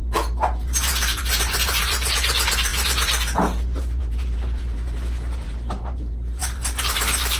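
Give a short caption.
Scattered handling noises at a craft table.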